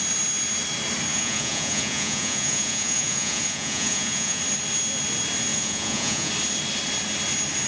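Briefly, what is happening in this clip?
Avro Vulcan's Rolls-Royce Olympus turbojet engines running steadily on a ground run: a constant loud rushing noise with a steady high-pitched whine on top.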